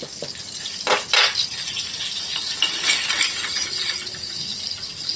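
Chopped garlic frying in melted butter in a steel pan, a steady soft sizzle. A spoon stirs it, with two sharp clicks against the pan about a second in and a few lighter ticks later.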